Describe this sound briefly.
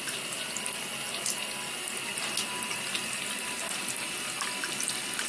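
Tap water running steadily through a whale-shaped faucet fountain attachment, its thin arcing stream splattering into a bathroom sink. Scattered sharp splashes and clicks break in as a cat laps at the stream.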